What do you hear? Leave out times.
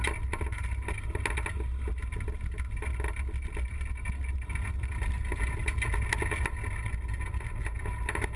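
Wind rumble on a camera microphone and the rattle of an off-road wheelchair rolling down a rough dirt and gravel track: a steady low rumble with many small knocks and clatters.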